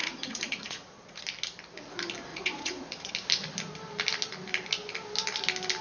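Whole spices (mustard and cumin seeds with dried chillies) spluttering in hot mustard oil in an iron kadai: a quick, irregular crackle of sharp pops as the seeds burst. The popping eases off briefly about half a second in, then picks up again.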